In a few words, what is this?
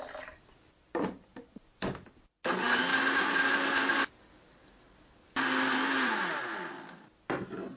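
blender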